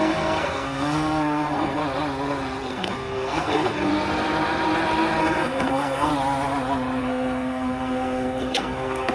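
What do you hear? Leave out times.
Small model boat's motor whining steadily as it runs on the water.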